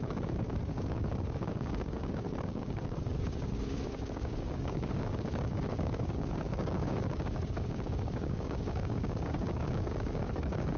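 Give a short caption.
Helicopter engine and rotor noise heard from inside the cabin in flight: a loud, steady drone.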